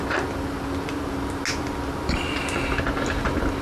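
Small plastic action-figure parts clicking together as the head piece is fitted onto the figure. There is one sharp snap a little before halfway, with softer clicks and handling ticks around it.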